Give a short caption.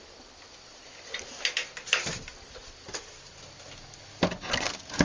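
Footsteps and knocks on old wooden boards and debris.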